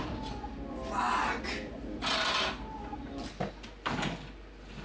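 Tools and gear being handled in a workshop: two longer scraping, rattling noises, then a few sharp knocks as things are set down.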